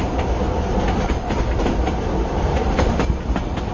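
Narrow-gauge steam train coach rolling along the track: a steady rumble of the wheels with irregular sharp clicks and knocks from the running gear on the rails.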